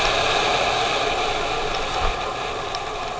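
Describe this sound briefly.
Motorcycle riding on a rough, cracked concrete road: the engine running steadily under a gurgling rush of wind over the microphone, with occasional sharp knocks as the bike jolts over bumps.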